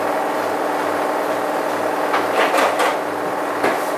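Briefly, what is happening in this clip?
Bosch washing machine running its rinse-only programme.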